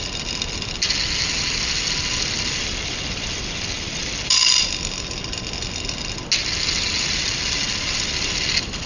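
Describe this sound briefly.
Small solar motor running on a battery drives a K'Nex plastic two-speed gearbox, whirring steadily with a faint whine. Sharp clacks of plastic gears crashing come several times as the box is shifted between gears.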